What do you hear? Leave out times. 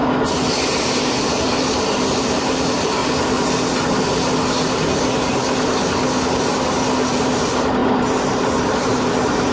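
Wood lathe running with a steady motor hum while sandpaper is pressed by hand against the spinning wooden workpiece, a continuous rasping rub. The high hiss of the paper breaks off briefly several times as the grip shifts.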